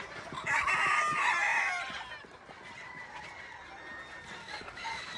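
A rooster crows once, starting about half a second in and lasting about a second and a half, its call ending in a falling note, over chickens clucking.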